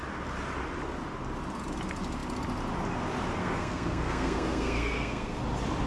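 Street traffic going by close at hand: a car and a bus driving past on the road, their low rumble swelling about three and a half to four and a half seconds in.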